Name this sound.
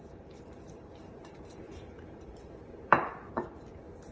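spoon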